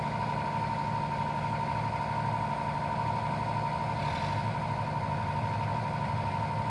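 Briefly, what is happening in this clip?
Hydraulic excavator's diesel engine running steadily, with a constant high whine over the low engine drone.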